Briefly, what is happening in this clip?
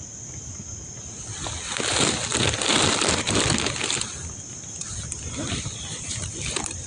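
Small wood cooking fire crackling under a camp pot, with scattered sharp pops and snaps.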